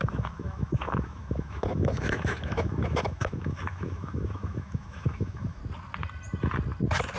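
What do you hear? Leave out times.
Footsteps crunching through dry fallen leaves, in irregular steps.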